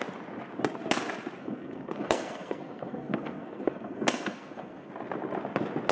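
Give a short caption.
Fireworks going off.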